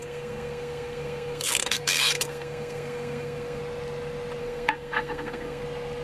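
Rustling and scraping of wiring and plastic dash parts being handled behind a car's dashboard: two short bursts about two seconds in, then a sharp click and light rattling around five seconds in, over a steady hum.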